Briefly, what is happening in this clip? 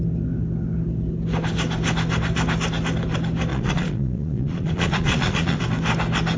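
A coin rubbing off the scratch-off coating of a paper lottery ticket in rapid back-and-forth strokes.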